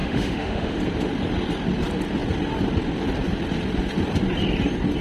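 Passenger train rolling slowly along a station platform, heard from an open carriage doorway: a steady rumble of wheels on the rails with a few faint clicks.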